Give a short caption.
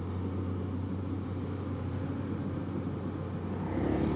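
Pindad Excava 200 excavator's diesel engine idling steadily.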